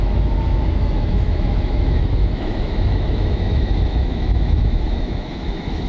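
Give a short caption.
London Underground District line S7 Stock train running into the platform and braking to a stop: a loud low rumble with a high squealing whine from the wheels and brakes. The sound eases as it slows.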